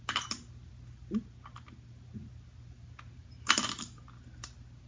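Small metal handbell and fidget spinner handled and set down on a hard floor: a few light clicks and ticks, with one sharper clack about three and a half seconds in.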